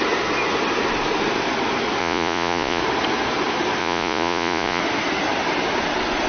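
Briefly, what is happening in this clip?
Steady rush of a small waterfall and stream.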